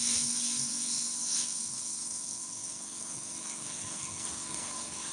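Air hissing steadily from a marker airbrush, blowing dye from the marker's nib through a stencil. The hiss is strongest at the start and slowly weakens, with a faint steady hum beneath it.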